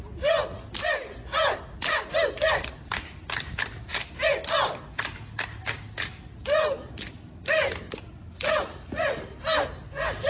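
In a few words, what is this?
cheerleaders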